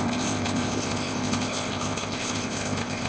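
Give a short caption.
A small tractor's engine running steadily.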